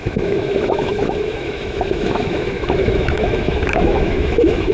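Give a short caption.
Water heard through a submerged camera: muffled sloshing and gurgling with scattered clicks and pops.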